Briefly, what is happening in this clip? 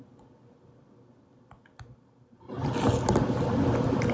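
A few faint taps.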